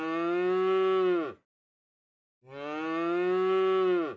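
A cow mooing twice: two long moos about a second apart, each dropping in pitch at the end.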